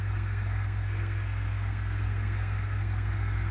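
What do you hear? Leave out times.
Steady low hum with a faint even hiss, unchanging throughout: room noise from an electrical or mechanical source.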